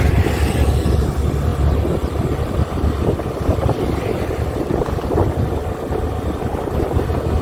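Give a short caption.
Motorcycle running at road speed.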